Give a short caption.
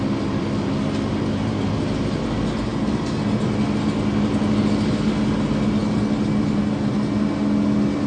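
Scania OmniCity city bus heard from inside the passenger cabin while driving: a steady engine and drivetrain drone.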